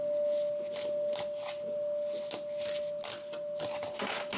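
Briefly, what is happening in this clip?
Tibetan singing bowl ringing out with one steady tone, slowly fading. Over it, a deck of oracle cards is shuffled by hand, making clusters of quick card snaps and rustles.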